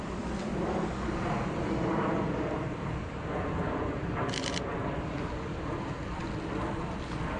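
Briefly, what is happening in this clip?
Steady city street noise of traffic and passers-by, with strong low rumble.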